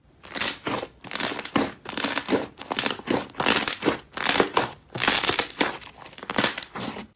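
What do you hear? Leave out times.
Glossy purple slime poked and pressed by fingers, making sharp clicking pops as air pockets burst.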